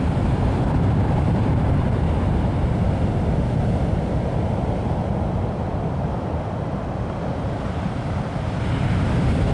牡丹鄉台26線, Mudan Township - On the coast
On the coast, Sound of the waves
Zoom H2n MS+XY